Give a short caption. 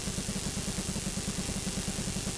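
Steady static from a blank stretch of videotape playing back: a low buzzing hum under an even hiss, with a thin high-pitched whine above.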